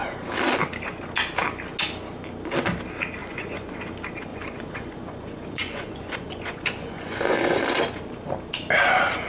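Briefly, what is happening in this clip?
Wooden spoon knocking and scraping against the pot while scooping kimchi-jjigae broth, in sharp separate clicks.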